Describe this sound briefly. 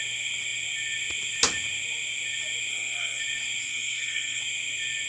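Steady high-pitched insect chorus, with a faint short pip repeating at even intervals.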